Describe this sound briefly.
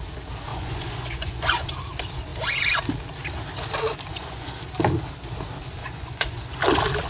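Steady low wind rumble on the microphone, broken by several short noisy bursts.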